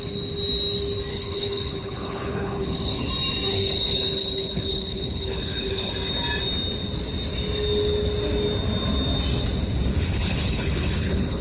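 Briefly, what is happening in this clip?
Freight train cars rolling past with a steady low rumble, steel wheels squealing on the rails in thin, sustained high tones at several pitches that come and go.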